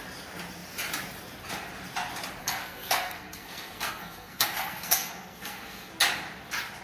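Footsteps on perforated steel scaffold decking: sharp metallic clacks at a walking pace, about one to two a second and unevenly spaced.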